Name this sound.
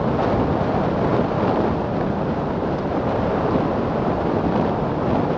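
wind noise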